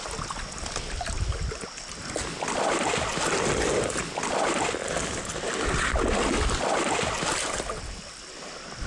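Creek water sloshing and splashing around a wader's legs as he wades upstream, coming in uneven surges.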